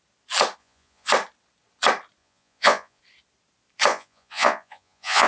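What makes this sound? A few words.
knife chopping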